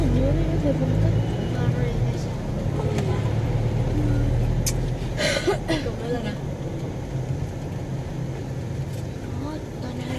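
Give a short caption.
Car cabin noise while driving slowly in city traffic: a steady low engine and road rumble.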